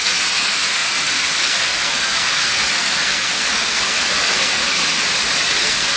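Several model trains, including Märklin HO trains, running on metal three-rail track: a steady, even hiss-like whirr of wheels and motors.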